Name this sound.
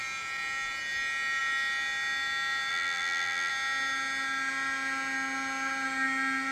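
oscillating multi-tool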